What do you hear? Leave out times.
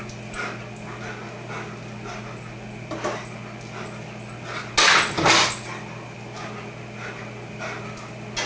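Scattered knocks and clatters of refrigerator shelves, bins and their contents as a German Shepherd rummages in the open fridge, over a steady low hum.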